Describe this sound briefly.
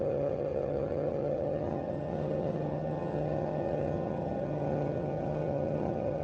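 Buzzing drone of the McDonnell Douglas MD-90's tail-mounted IAE V2500 turbofans during the climb after takeoff, heard inside the rear cabin: a steady stack of tones.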